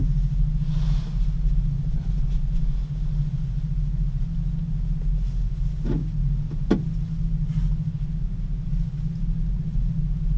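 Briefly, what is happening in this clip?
Steady low rumble inside a moving aerial gondola cabin as it rides along the cable, with a few short knocks and creaks.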